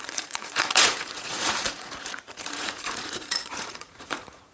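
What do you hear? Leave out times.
Zip-top plastic bag crinkling as it is pulled open and handled, in irregular crackles.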